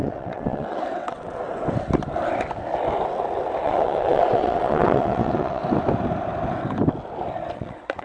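Hard skate wheels rolling over fresh, gritty asphalt: a steady rolling rumble with scattered sharp clicks. It is loudest mid-way and dies away near the end as the ride slows to a stop.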